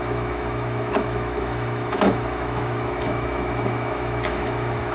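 Four short sharp clicks of cables and connectors being handled at the TV's circuit boards, the second, about two seconds in, the loudest, over a steady low electrical hum.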